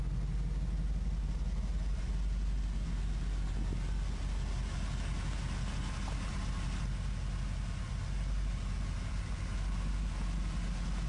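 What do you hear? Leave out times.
1974 Ford F-100's 390 V8 idling steadily shortly after a cold start in below-freezing weather.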